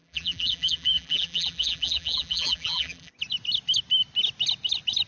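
Birds chirping: a quick, steady run of high chirps, several a second, that breaks off briefly about two and a half seconds in and then starts again in the same pattern.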